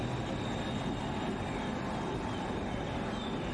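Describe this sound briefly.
Bangkok BTS Skytrain elevated trains running past close by on the viaduct: a steady rumble of wheels on rail.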